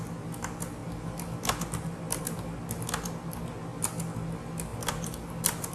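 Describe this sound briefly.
Computer keyboard keys clicking as text is typed, in irregular short strokes, over a steady low hum.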